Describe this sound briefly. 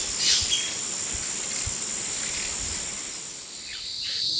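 Birds chirping now and then over a steady high insect drone and a low rumble.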